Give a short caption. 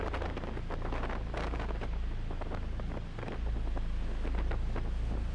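Strong wind buffeting the microphone in uneven gusts on a moving ship's open deck, with a steady low hum from the ship running underneath and the sea rushing along the hull.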